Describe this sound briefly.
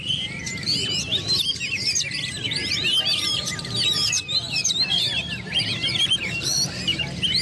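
Oriental magpie-robin singing: a fast, unbroken stream of varied chirps, trills and whistles.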